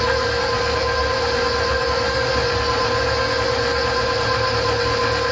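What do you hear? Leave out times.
KitchenAid stand mixer's motor running with a steady whine as its beater stirs dry flour, sugar and baking powder in the steel bowl.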